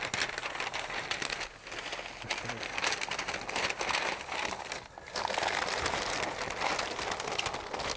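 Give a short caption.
Stiff butcher paper crinkling and rustling loudly as it is folded and pressed around a smoked beef brisket, with a few brief pauses.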